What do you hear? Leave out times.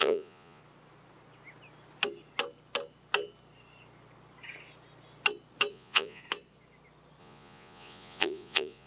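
Hammer driving a chisel into a log, knocking out the wood ridges left in a chainsaw-roughed notch.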